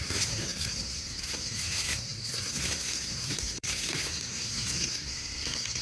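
Steady high-pitched drone of forest insects, with repeated brief crackles of dry leaf litter being disturbed.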